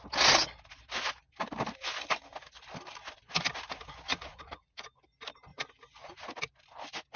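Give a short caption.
Metal clinks, knocks and scrapes in irregular bursts: a pry bar working at a driver-side CV axle that is seized in the transmission.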